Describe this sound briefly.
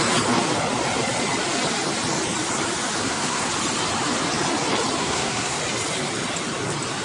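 Steady rushing hiss of outdoor background noise.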